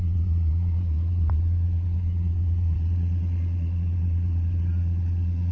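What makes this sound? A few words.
car engine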